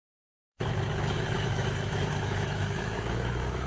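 Silence, then about a second in a piston aircraft engine cuts in suddenly, idling with a deep, steady throb; its low beat settles into a steadier note about three seconds in.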